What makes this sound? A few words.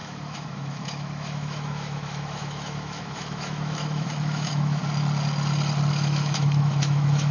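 car engine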